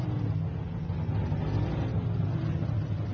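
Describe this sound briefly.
Dirt-track race cars' engines running loud on the oval, their pitch rising and falling as they rev through the laps.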